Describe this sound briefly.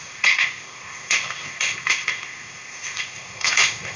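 Slate pencil being scraped with a small metal blade: a few short, sharp scrapes and clicks.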